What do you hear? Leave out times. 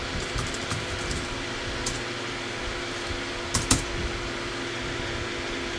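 Clicks from an iBook G3 laptop's controls as it is operated.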